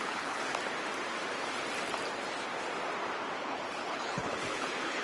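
Fast stream water rushing steadily through a rock channel, with a single sharp click about half a second in.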